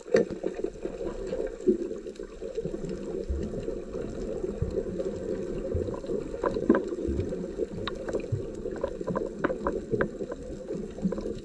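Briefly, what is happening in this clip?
Muffled underwater sound of water movement and gurgling, heard through a camera housing, with scattered sharp clicks.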